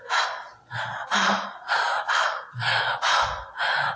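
A woman repeatedly breathing out the voiceless phonics sound for the letter H: short breathy 'h' puffs, about two a second.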